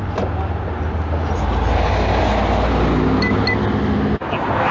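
A car driving past on the road. Its engine and tyre noise swells to a peak about two to three seconds in, then cuts off abruptly shortly before the end.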